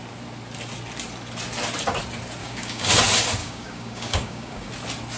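Kitchen handling sounds over a steady low hum: a short sliding scrape a little past the middle, then a single sharp knock like a door or cupboard shutting.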